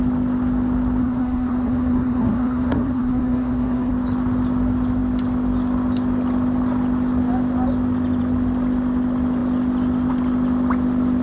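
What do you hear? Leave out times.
Steady machine-like hum with one strong low tone, unchanging throughout, and a few faint clicks here and there.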